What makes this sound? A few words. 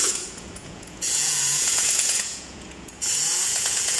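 impact wrench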